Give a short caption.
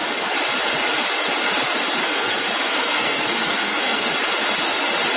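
Steady machinery noise of a three-piece food can production line and its can conveyors: a dense hiss with several steady high whines and no clear rhythm.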